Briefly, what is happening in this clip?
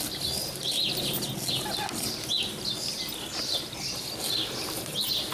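Small birds chirping over and over, mixed with short, crisp tearing clicks of a cow cropping grass close by.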